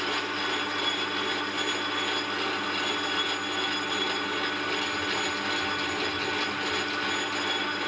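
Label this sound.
lathe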